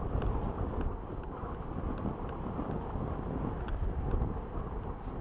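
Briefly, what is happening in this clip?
Wind buffeting the microphone of a camera riding on a moving mountain bike, mixed with the steady rumble and rattle of the bike rolling over a dirt track.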